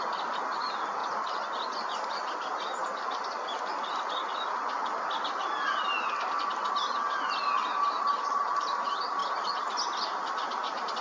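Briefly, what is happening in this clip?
Eurasian siskins twittering: a run of many short, high chirps with a few downward-slurred notes, over a steady rushing background noise.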